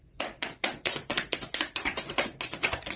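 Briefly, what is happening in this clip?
A tarot deck being shuffled by hand.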